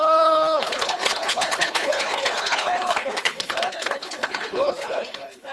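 A lively group of people talking and laughing over one another, opening with one loud, long held shout, with a quick run of sharp clicks through the middle.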